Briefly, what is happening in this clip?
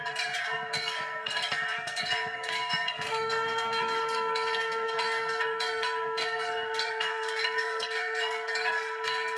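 Temple bells ringing for an evening aarti: several bells of different pitch are struck rapidly and without pause, clanging together.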